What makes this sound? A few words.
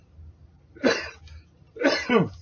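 cough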